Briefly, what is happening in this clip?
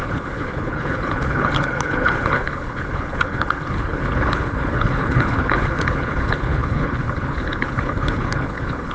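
Suzuki XF650 Freewind's 644 cc single-cylinder engine and road noise while riding through town on a wet road, picked up by a chest-mounted camera's built-in microphone.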